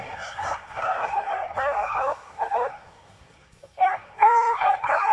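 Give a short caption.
A pack of beagles baying as they run the track of a snowshoe hare, in a string of high, bending yelps and bawls.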